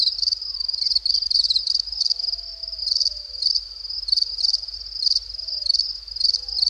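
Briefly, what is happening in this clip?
Crickets chirping.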